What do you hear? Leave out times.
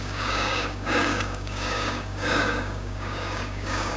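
Metal spoon clinking and scraping against a steel pot and a plastic tub as soft processed cheese is scooped out into thick soup.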